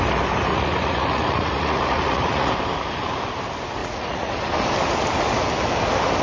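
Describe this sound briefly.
Heavy rain pouring steadily onto a road, with vehicles passing on the wet surface.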